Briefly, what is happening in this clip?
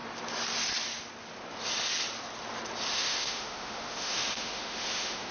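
Leaf rake dragged through dry fallen leaves on grass.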